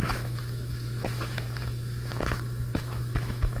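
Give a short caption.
Irregular sharp taps and clicks of fingers on a phone's touchscreen while drawing, over a steady low hum.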